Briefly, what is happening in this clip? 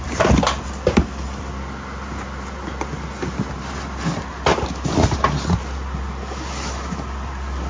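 Cardboard product boxes being handled and shuffled in a shipping carton: scattered rustles, taps and knocks of cardboard.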